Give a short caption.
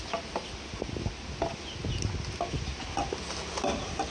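Plastic housing of a Tenda O1 outdoor CPE being handled and pried apart: scattered clicks and knocks of hard plastic.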